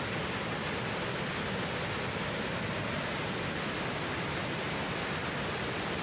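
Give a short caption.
Water spilling over a low concrete weir, a steady rushing that does not change.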